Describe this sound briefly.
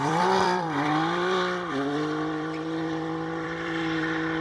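BMW M4's twin-turbo straight-six revving hard as the car launches with its rear tyres spinning and smoking.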